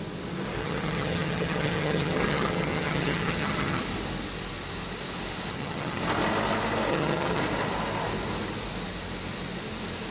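Car wash dryer blowers rushing air over the car, heard from inside the closed cabin, a loud, steady roar of air with a low motor hum that swells and eases a couple of times.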